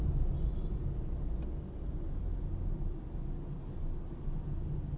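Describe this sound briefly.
Steady low rumble of a car driving, its road and engine noise heard from inside the cabin through a dashcam microphone.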